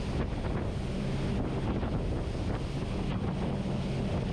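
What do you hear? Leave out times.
Twin MAN V8 1200 hp marine diesel engines running steadily at speed, driving Marine Jet Power 350X waterjets. The rush of the jet wake and wind buffeting the microphone come through with them.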